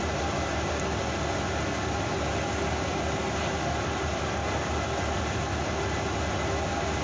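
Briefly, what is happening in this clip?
Steady loud rumble and rush of a ship under way: engine and ventilation machinery noise carried on the open deck, unchanging throughout.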